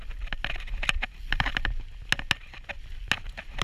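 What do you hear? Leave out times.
Mountain bike ridden over a dirt forest trail.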